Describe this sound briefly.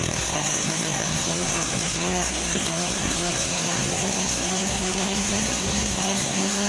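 Stihl chainsaw with crosscut chain, mounted upright in a Granberg mini mill, running under load as it rips lengthwise along a tamarack log.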